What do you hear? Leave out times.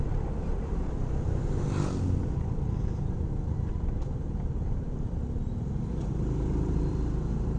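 SYM Bonus 110 motorcycle's small single-cylinder four-stroke engine running under way.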